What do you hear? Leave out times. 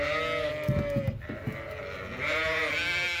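Many lambs bleating over and over in a crowded pen, their calls overlapping, with a steady low rumble underneath.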